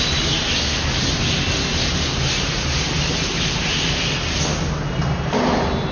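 Board duster scrubbed back and forth over a chalkboard, wiping off chalk writing in quick repeated strokes that stop nearly four and a half seconds in. A single sharp knock follows a moment later.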